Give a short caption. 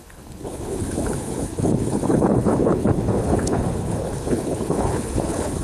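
Wind rushing over the camera's microphone while skiing downhill, mixed with skis running over snow.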